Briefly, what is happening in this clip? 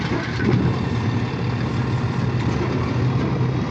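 Automated side-loader refuse truck's engine running steadily while its hydraulic arm lifts a recycling cart over the hopper, empties it and sets it back down.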